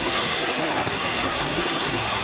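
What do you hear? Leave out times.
Intermodal freight train's flatcars loaded with truck trailers rolling past on the rails: a steady, unbroken noise of steel wheels on track.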